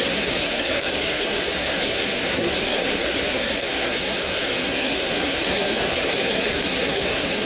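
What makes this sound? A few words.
volleyball practice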